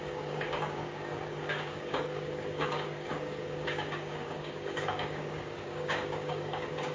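Candy Grand'O Vita front-loading washing machine in its wash tumble: wet laundry dropping and sloshing in the drum as irregular faint clicks and splashes, over a steady low hum from the machine.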